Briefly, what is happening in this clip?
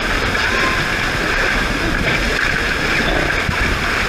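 Steady rushing of river water around an inflatable whitewater raft.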